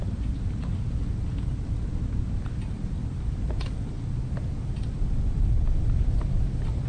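1993 Harley-Davidson FXR's 1340 cc Evolution V-twin idling steadily, with a few light clicks and taps over it.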